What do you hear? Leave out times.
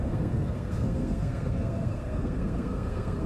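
Motorcycle riding along a street: a loud, steady rumble of engine and wind noise on the microphone, with a faint engine tone above it.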